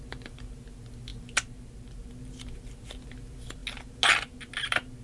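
Squishy mesh stress ball squeezed and worked in the hand: scattered soft clicks and a few short crackling squishes, the loudest about four seconds in, over a faint steady hum.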